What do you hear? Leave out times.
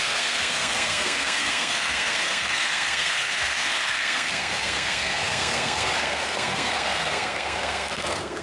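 Märklin HO model trains running on metal three-rail track.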